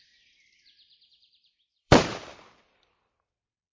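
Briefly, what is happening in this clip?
Woodland songbirds singing, with fast trills and chirps.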